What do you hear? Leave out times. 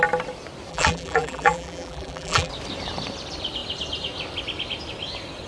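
Boilies fired from a throwing stick plop into the lake one after another.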